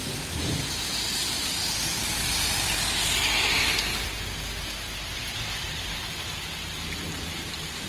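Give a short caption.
Steady rain during a thunderstorm.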